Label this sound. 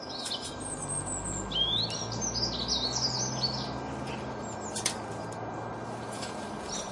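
songbird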